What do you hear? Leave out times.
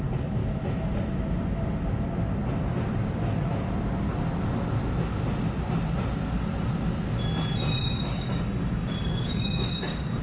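Taiwan Railways electric local train running on the rails: a steady low rumble with a motor whine that glides up and down in pitch.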